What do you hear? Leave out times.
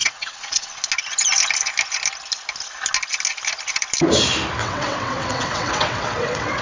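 Spatula stirring rice frying in oil in a pot, with many quick scrapes and clicks against the pot.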